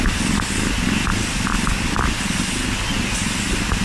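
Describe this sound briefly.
Calico cat purring softly and steadily while her fur is combed, a sign she is content. A few faint short clicks sound over the purr.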